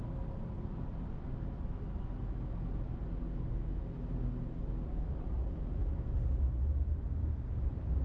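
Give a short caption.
City street traffic.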